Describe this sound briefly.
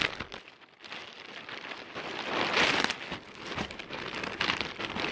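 Grey plastic mailer bag crinkling and rustling as it is opened and rummaged through by hand.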